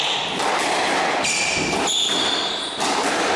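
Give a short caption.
Squash rally: the ball hitting rackets, walls and floor in a string of sharp, echoing hits, with sports shoes squeaking briefly on the wooden court floor.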